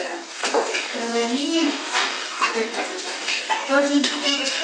sound of farm marmalade kitchen, Poços de Caldas - Rabelo, Poços de Caldas - MG, Brasil - sound of farm marmalade kitchen
This soundscape archive is supported by Projeto Café Gato-Mourisco – an eco-activism project host by Associação Embaúba and sponsors by our coffee brand that’s goals offer free biodiversity audiovisual content.
Região Sudeste, Brasil, 7 April 2022